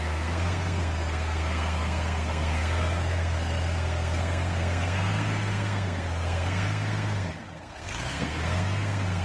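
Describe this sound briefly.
Offroad trial buggy's engine running as the buggy crawls over boulders, its revs rising and falling over and over.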